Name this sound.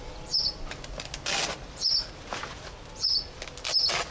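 bird, bag rustle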